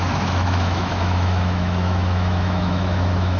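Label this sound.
combine harvester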